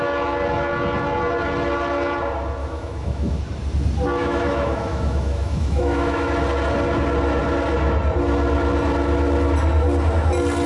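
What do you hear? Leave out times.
Diesel locomotive air horn sounding a long blast, a shorter one.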